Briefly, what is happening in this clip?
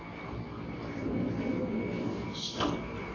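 Stationary electric commuter train standing at the platform with its doors open: a steady hum with a thin high whine from its running equipment.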